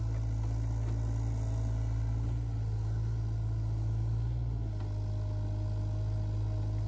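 SANY SY35U mini excavator's diesel engine running under digging load with the cab air conditioning on, a steady drone with a faint whine that comes and goes. The engine sounds pulled down: the operator says the AC unit saps the horsepower of this low-horsepower cab model.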